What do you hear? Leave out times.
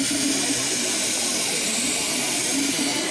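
Ultimaker FDM 3D printer printing: a steady fan whir, with the stepper motors humming in short tones that come and go as the print head moves.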